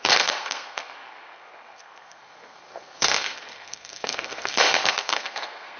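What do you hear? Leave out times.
Weco Metropolis 101-shot fireworks battery firing.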